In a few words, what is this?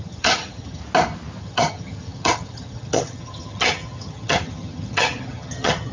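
tool strikes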